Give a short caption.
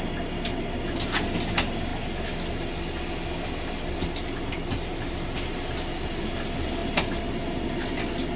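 Scania OmniLink three-axle city bus with a biodiesel engine, heard from inside the cabin, pulling away and gathering speed.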